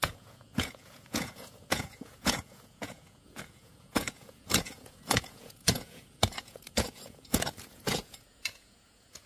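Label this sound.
knocks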